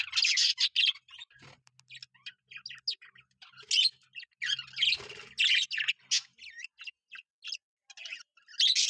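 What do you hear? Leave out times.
Budgerigars chirping and chattering in repeated bursts with short pauses, with squawks mixed in.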